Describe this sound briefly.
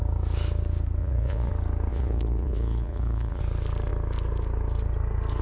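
Steady low wind rumble on the microphone, with scattered scrapes and rustles of handling and movement on the bank.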